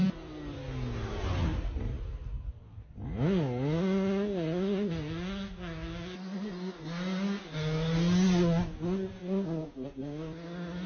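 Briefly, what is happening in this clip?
KTM motocross bike engine revving hard under a heavy throttle hand, its pitch rising and falling again and again.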